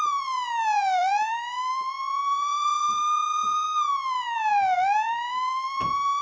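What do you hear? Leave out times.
Police siren wailing.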